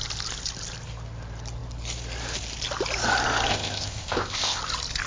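Water dripping and trickling off a clump of wet lake weed lifted from the water, with a louder slosh of water about three seconds in.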